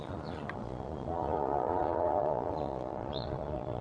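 A horn sounds one held chord of several notes, swelling in about a second in and fading out about two seconds later, over a steady low outdoor rumble. A few short high chirps come through around it.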